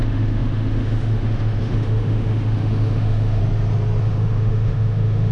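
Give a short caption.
John Deere 7810 tractor's six-cylinder diesel running steadily under load while pulling a rotary cutter (bush hog) through weeds, heard from inside the cab as an even, deep drone.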